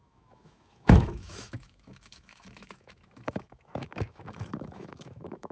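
A car door shuts with a thump about a second in, followed by keys jangling and scattered clicks and rustles of handling inside the car.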